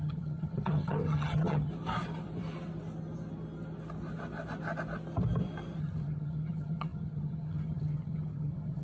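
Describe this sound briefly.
A kitchen knife cutting through a baked cheese, cabbage and carrot tortilla, its blade scraping and knocking on a wooden cutting board.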